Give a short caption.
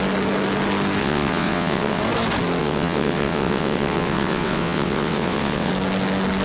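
MGA race car's four-cylinder engine running hard at high revs, heard from the open cockpit over steady wind noise.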